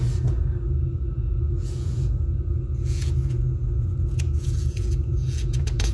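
A low, steady rumble with a few soft rustles and scuffs scattered through it: handling noise from a hand-held camera.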